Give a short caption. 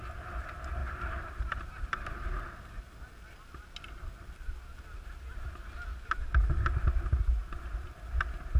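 Wind rumbling on a moving action camera's microphone during a ski descent, with skis sliding and scraping over packed snow and scattered small clicks.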